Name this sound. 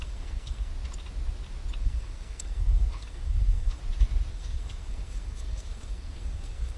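hand tools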